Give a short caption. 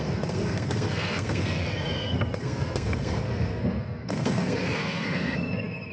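Aerial firework shells bursting in quick succession.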